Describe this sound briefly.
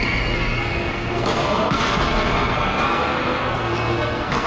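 Badminton play in a large echoing hall.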